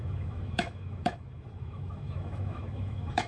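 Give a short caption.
Cleaver chopping lemongrass stalks on a thick wooden chopping board.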